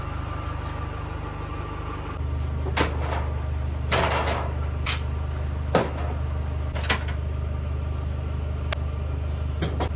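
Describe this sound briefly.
Tools and a trolley jack handled in an aluminium ute toolbox.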